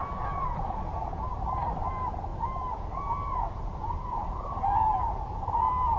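A flock of common cranes calling: many overlapping trumpeting calls, each a short note that rises and falls, following one another at about two a second.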